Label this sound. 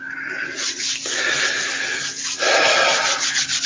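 hands rubbing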